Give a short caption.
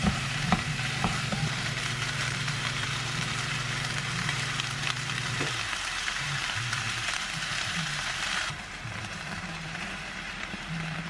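Cauliflower fried rice sizzling in a hot frying pan while a spatula stirs it. After some clicks and handling noises.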